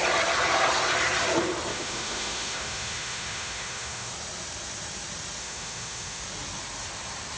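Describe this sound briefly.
CNC plasma cutting torch hissing while cutting, in three louder stretches.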